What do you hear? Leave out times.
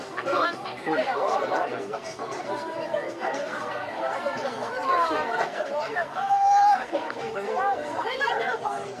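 Chatter of several people talking over one another, none clearly in front.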